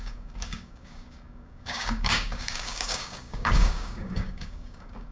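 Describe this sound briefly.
Trading-card box and pack wrappers being opened.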